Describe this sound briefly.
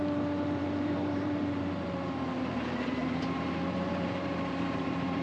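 Tractor engine running steadily, heard from inside the cab, while it drives a feed mixer wagon unloading feed.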